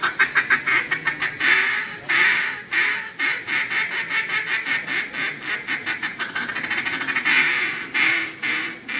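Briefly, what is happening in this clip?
Hand-blown mallard duck call, sounding runs of quick quacks. Each run opens loud and grows softer note by note, the loud-to-soft pattern of a hail call meant to reach and draw in distant ducks.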